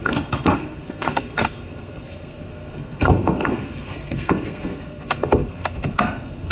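A small metal sensor wrench and hands working the water-in-fuel sensor loose from the bottom of a spin-on fuel water separator filter: scattered light clicks and knocks, coming in short clusters.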